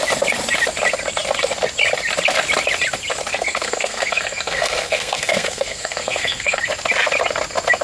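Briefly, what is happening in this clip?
Young chickens feeding from a plastic tray: quick pecking taps mixed with soft peeps and clucks.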